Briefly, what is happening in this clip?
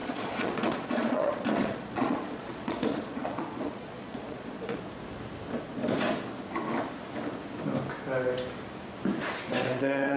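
Scattered clicks, scrapes and knocks of a screwdriver working the plastic screws and push clips out of the underside of a car's front bumper cover.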